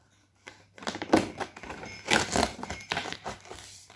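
Cardboard advent-calendar door being torn open along its perforations and the compartment handled: a run of irregular rips, crackles and rustles starting about a second in.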